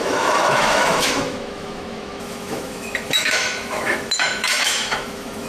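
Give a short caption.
Steel square tubing clanking and scraping against a steel welding table as frame pieces are set down and slid into place, in several separate bursts with a metallic ring.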